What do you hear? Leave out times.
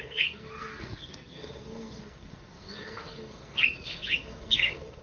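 Caged parrots chirping and calling, with a low arched cooing call repeated steadily underneath.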